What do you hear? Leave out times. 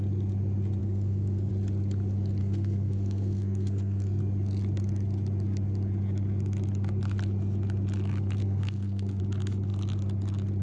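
Steady, loud drone of a passenger aircraft cabin in flight, a deep even hum.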